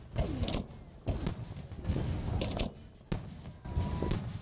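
Aerial firework shells bursting overhead: five sharp bangs at uneven intervals, each followed by a short rumble.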